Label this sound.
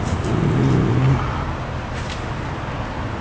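ambient noise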